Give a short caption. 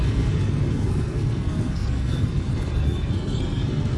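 Steady rumble of city street traffic, motorbikes and cars passing.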